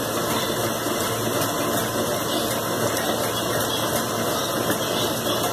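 Electrolux LT15F top-load washing machine agitating a load of clothes in sudsy water, with a steady mechanical hum from its motor and agitator.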